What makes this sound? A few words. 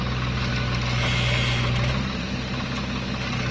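diesel engine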